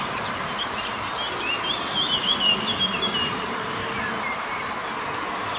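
Meadow insects stridulating: a steady, fast, high-pitched pulsing chirr. A short warbling call sits over it from about one and a half to three and a half seconds in.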